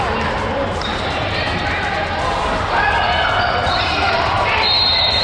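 Basketball game sound on an indoor hardwood court: a basketball bouncing amid spectators' voices.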